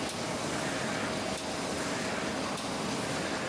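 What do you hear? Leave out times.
OPP laminating machine with a chain knife cutter running at production speed.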